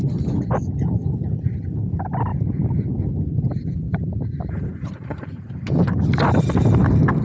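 Wind buffeting the microphone on open, choppy water, with scattered knocks and clicks from gear on a plastic kayak. The wind grows louder about five and a half seconds in.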